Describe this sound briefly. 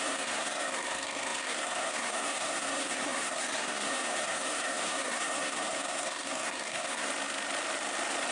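Kawasaki BK-117 helicopter's twin turbine engines and main rotor running steadily while it sits on the helipad, with a steady high whine above the rotor noise.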